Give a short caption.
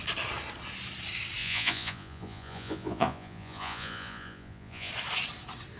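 Pages of a large, heavy book being turned one after another.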